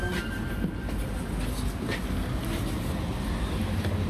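Athens tram running: a steady low rumble with a few faint clicks and rattles.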